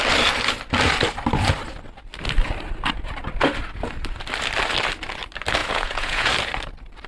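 Packing paper crinkling and rustling as it is pulled out and handled while a parcel is unwrapped, in bursts with brief pauses.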